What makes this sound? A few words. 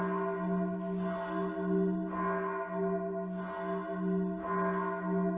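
church bell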